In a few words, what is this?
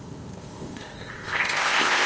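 audience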